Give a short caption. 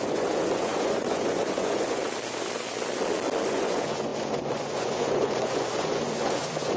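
KTM 990 Super Duke's V-twin engine running at speed, heard from a handlebar-mounted camera under heavy wind rush.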